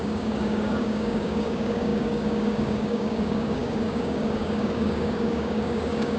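Steady mechanical hum with two held tones, one low and one a little higher, over an even background rush.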